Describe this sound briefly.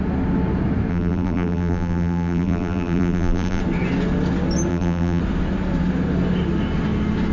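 Steady drone of a Liebherr R 9350 mining excavator's diesel engine and hydraulics, heard from inside the operator's cab, with a strong low hum throughout as the machine dumps into a haul truck and swings back.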